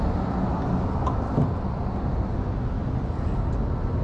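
Steady low rumble of city street noise, with no clear single event standing out.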